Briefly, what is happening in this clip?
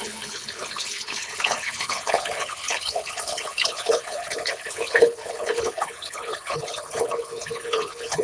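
Kitchen tap running water into a sink while vegetables are washed, with scattered knocks and clatter of a bowl and colander.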